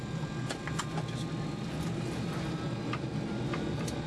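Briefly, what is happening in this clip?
Steady low hum in an Airbus A300 cockpit.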